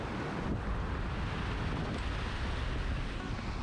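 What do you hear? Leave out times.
Ocean swell surging and washing over rocks, with wind buffeting the microphone as a steady low rumble.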